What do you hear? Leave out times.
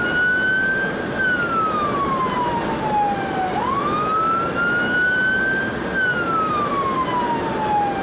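Emergency vehicle siren on a wail, heard from inside the responding vehicle.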